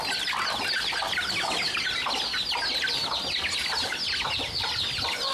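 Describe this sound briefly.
A flock of young chickens peeping constantly, a dense overlap of short, high, falling cheeps, with occasional clucks.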